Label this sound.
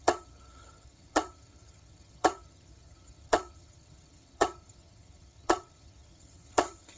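electric fence charger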